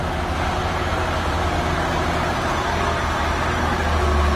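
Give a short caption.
Diesel engine of a loaded logging truck running as it drives slowly past, a steady low hum that grows louder as the truck comes closer.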